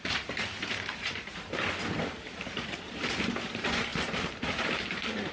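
Rustling and crinkling of a large woven plastic bag as things are handled and dropped into it, with irregular light knocks and scrapes.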